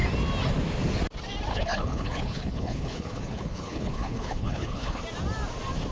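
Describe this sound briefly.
Surf breaking and washing around people wading in the sea, a steady low rumble of waves and wind on the microphone.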